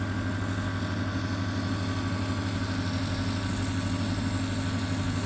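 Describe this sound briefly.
Oxygen facial machine's air compressor humming steadily while its airbrush-style spray gun hisses out a fine mist of water-based product.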